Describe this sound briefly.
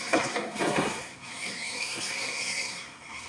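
Axial SCX24 micro RC crawler's small electric motor and gears whining, the pitch rising and falling with the throttle as it claws up plywood ramps. Tyres scrabble on the wood, and the chassis knocks sharply on it a few times.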